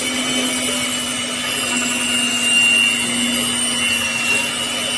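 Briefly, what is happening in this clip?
Electric hand mixer running steadily, its beaters working thick steamed pandan mochi dough in a steel pot, with a constant motor hum and whine.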